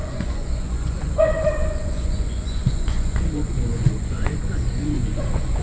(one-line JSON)
{"title": "金龍湖, Xizhi Dist., New Taipei City - Dogs barking", "date": "2012-07-16 05:53:00", "description": "Early in the morning, At the lake, Dogs barking\nBinaural recordings, Sony PCM D50", "latitude": "25.07", "longitude": "121.63", "altitude": "21", "timezone": "Asia/Taipei"}